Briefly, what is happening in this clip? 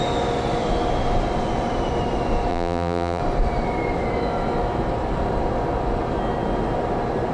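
Freight train passing at speed: a steady rush of wheels on rail.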